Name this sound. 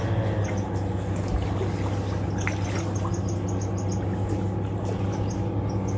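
motorboat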